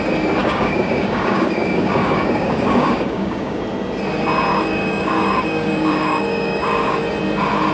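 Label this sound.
concrete pump engine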